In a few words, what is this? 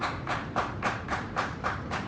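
hand clapping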